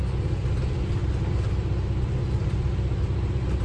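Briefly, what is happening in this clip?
Cabin sound of an Alexander Dennis Enviro400H hybrid double-decker bus's drivetrain pulling away.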